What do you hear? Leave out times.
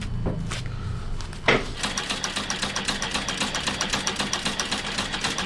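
Industrial sewing machine stitching leather boot uppers.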